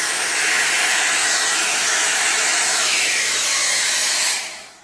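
Handheld hair dryer running steadily, blowing air onto wet acrylic paint on a canvas; it is switched off near the end and dies away.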